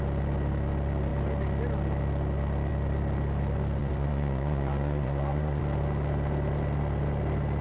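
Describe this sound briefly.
Side-by-side UTV engine and drivetrain running with a steady low drone while cruising at constant speed, heard from inside the open cab.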